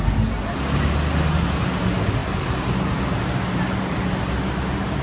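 Night street traffic: a steady low engine rumble from vehicles at close range, with a constant hiss of road noise.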